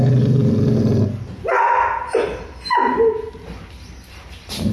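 Labrador retriever giving a low, steady growl, then three sharp barks in quick succession, then growling again near the end: fear-based aggression.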